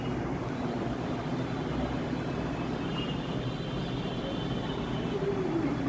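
Electric table fan running: a steady, low rumbling noise with no change.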